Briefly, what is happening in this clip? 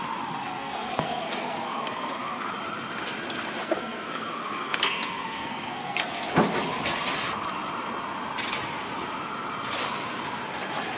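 A siren wailing slowly.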